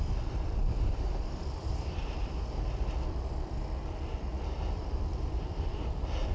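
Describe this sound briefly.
A bicycle ride heard from the bike: tyres rolling on asphalt, with wind buffeting the action camera's microphone.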